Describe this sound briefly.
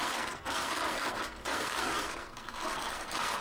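Clear plastic bag crinkling and rustling as hands work a camera out of it, in uneven handfuls with a few short breaks.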